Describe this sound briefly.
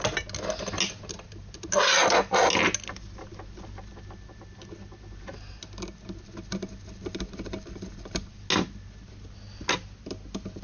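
Fibreglass exhaust heat wrap rubbing and rustling as it is wound tightly around a metal motorcycle downpipe by gloved hands, with scattered small clicks and knocks of the pipe.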